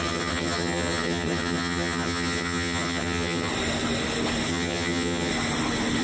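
A steady mechanical hum with hiss, and a short knock about a third of half a second in.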